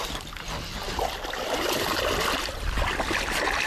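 Irregular splashing and knocking as a hooked bass thrashes at the water surface while it is drawn in to the bank, over a low rumble of wind on the microphone.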